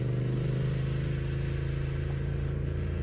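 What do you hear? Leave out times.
BMW F900R's parallel-twin engine running on the move, its note rising and falling with the throttle and gear changes.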